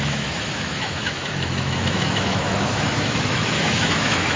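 Traffic driving along a flooded street: car and bus engines running, with a steady hiss of tyres and spray through standing water.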